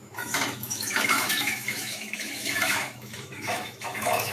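Milk being poured into a cooking pan: a splashing pour that starts about half a second in, falters briefly near the end, then carries on.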